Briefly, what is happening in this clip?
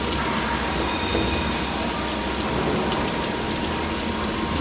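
Flood coolant spraying and splashing over the work inside a 5-axis CNC milling machine as its spindle cuts a part.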